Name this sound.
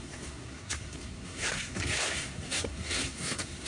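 footsteps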